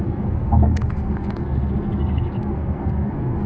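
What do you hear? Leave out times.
Road and engine noise heard inside a moving car at highway speed.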